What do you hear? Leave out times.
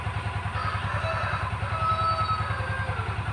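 Diesel engine driving an irrigation pump for the rice fields, running steadily with a low, even throb.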